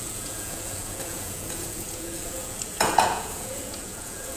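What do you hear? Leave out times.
Sliced onions sizzling in hot oil in a pot, just tipped in to start frying.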